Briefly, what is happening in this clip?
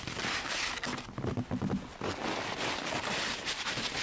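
Rustling, scraping and crackling as a closed-cell foam sleeping mat is pulled off a backpack and spread out over a bed of spruce boughs.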